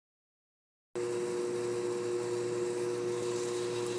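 Nothing, then about a second in a steady machine hum starts abruptly: two constant tones over an even hiss, like a running fan or idling engine.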